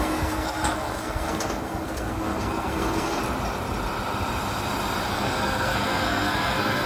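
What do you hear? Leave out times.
Road vehicles running, with truck engine and road noise forming a steady mix.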